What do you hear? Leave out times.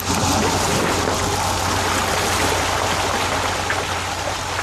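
Water splashing and sloshing around a car that has been driven into a lake.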